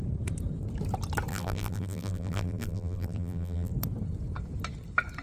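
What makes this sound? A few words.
pouring liquid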